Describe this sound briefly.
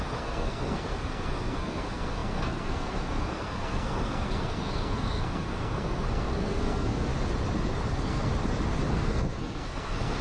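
Honda Activa scooter being ridden along a hill road: a steady rush of wind over the microphone with engine and tyre noise.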